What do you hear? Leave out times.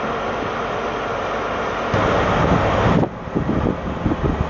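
Class 43 HST power car's diesel engine running steadily at idle in the station.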